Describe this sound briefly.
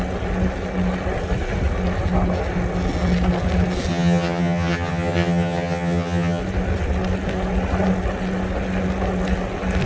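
E-bike on the move: a steady motor hum over the low rumble of wind and tyres.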